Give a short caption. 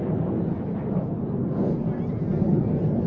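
Jet engines of the Surya Kiran team's BAE Hawk trainers passing overhead in a nine-ship formation.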